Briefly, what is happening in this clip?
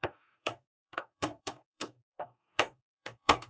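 Small magnetic balls clicking sharply as ball-built wall pieces are snapped onto the magnetic-ball model.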